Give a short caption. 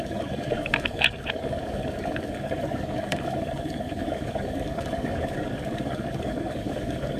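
Muffled underwater noise heard through a camera's waterproof housing: a steady low rumble and hum, broken several times by short bursts of air bubbles rising from divers' helmets and regulators.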